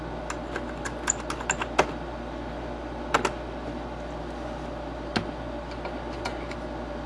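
Computer keyboard keys being pressed: a quick run of about eight clicks, a close pair a little over a second later, then a few scattered single taps, over a steady faint hum.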